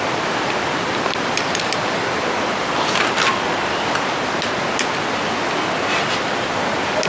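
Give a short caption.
Steady hiss of room tone, with scattered small sharp clicks and soft rustles.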